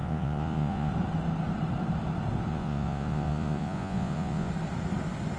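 Jetboil canister-gas stove burning steadily, heating water for coffee: a constant rushing hiss with a steady low hum.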